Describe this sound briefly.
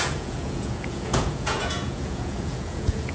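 Dishes and utensils clattering in a restaurant: a few short clatters and scrapes over a steady room hum.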